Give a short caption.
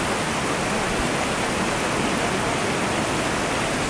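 Steady rush of water flowing over rocks in a shallow mountain stream.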